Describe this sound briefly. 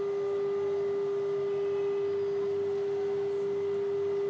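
A Mexico City Metro Line 12 FE-10 train runs and slows to a stop.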